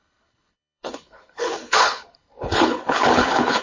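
Plastic packaging crinkling and parts being shuffled about in a cardboard box, in short bursts starting about a second in and coming thicker near the end.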